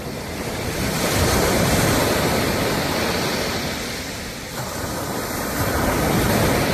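Gulf of Mexico surf: small waves breaking and washing up the beach, the wash swelling twice, about one and a half seconds in and again near the end.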